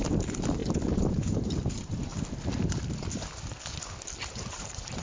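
A pony's hooves and a saddle chariot's wheels crunching steadily over shell-strewn shingle and wet sand at a walk, a dense stream of small crackling ticks over a low rumble.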